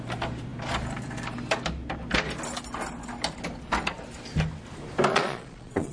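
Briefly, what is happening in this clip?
Keys jangling and an apartment door being unlocked and opened.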